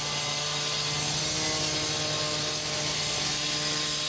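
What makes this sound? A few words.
power tool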